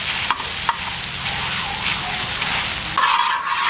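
Onion, tomato and potato masala sizzling in hot oil in a pan as it is stirred and mixed with a utensil, with a couple of sharp clicks of the utensil against the pan. The sound changes about three seconds in.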